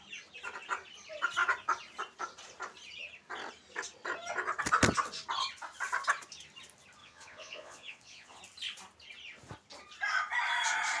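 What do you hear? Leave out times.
Aseel chickens and chicks clucking and peeping.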